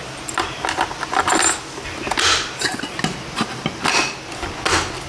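About eight separate sharp clicks and clinks, irregularly spaced, from a coffee grinder and a small stainless steel bean cup being handled and set up.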